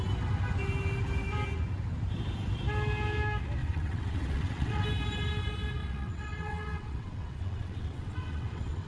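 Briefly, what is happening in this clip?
Jammed city traffic: vehicle horns honking again and again over the steady low rumble of idling and crawling engines.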